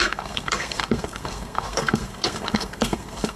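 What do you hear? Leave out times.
Metal spoon and fork clinking and scraping on a ceramic plate of rice, with chewing and mouth sounds between: many short, irregular clicks.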